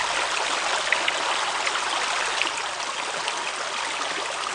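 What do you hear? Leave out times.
A stream of running water flowing steadily, with a few faint ticks.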